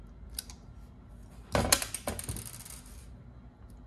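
Small metal and plastic toothbrush parts clicking as they are handled, then a clatter of steel adjustable pliers set down on a hard case about one and a half seconds in.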